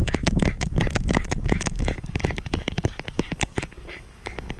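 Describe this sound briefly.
Rapid clattering and knocking from a GoPro camera jolting on a loose dog harness as the dog runs, over heavy wind and handling rumble on the camera's microphone.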